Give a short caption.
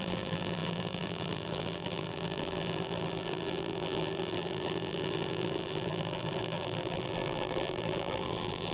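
Yamaha Blaster's 200cc two-stroke single-cylinder engine with a full aftermarket exhaust, running steadily under way with its note slowly sinking.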